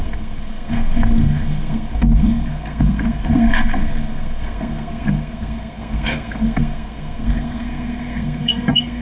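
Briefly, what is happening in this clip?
Sea-Doo GTR 215 jet ski idling with a steady low hum.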